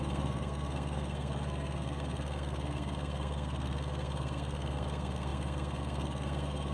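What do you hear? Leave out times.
Kubota B7000 compact tractor's diesel engine idling steadily.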